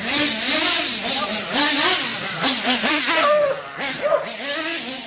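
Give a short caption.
Glow-fuel nitro engine of a Kyosho FO-XX GP RC buggy running under load, its pitch rising and falling continually as the throttle is worked.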